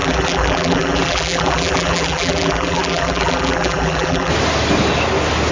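Steady rushing of wind over the microphone and water churning along the hull of a moving river tour boat, over a low, steady hum.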